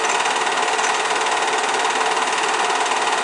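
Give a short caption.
8mm film projector running with a steady mechanical whir.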